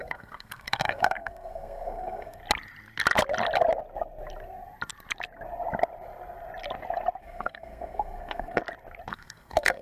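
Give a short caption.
Water gurgling and rushing around an action camera held underwater, with a steady hum throughout.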